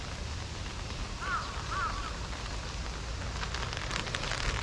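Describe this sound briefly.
Rain falling.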